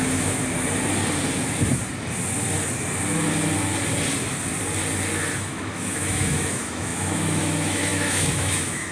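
Husqvarna 542RBS backpack brush cutter's two-stroke engine running, revved up and eased off again and again as its 2.2 mm round nylon line cuts short grass, with a steady high whine above the engine. A sharp knock about one and a half seconds in.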